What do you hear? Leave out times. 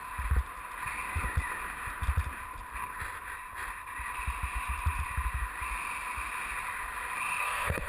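Snowboard sliding and scraping over snow during a downhill run, a steady hiss with wind rumbling in gusts on the microphone.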